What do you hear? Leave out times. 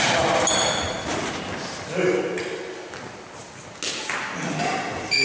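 Badminton rackets striking a shuttlecock during doubles play, a series of sharp hits echoing around a large sports hall, with players' voices between them.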